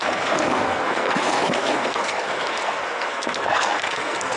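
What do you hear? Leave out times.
Shallow stream running over a pebble bed: a steady rushing hiss, with scattered small clicks and splashes.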